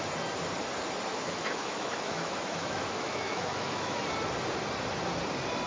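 Waterfall pouring, a steady, even rush of falling water.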